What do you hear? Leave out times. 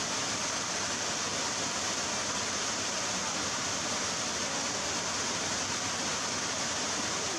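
Waterfall cascading over rock tiers into pools: a steady rush of falling water.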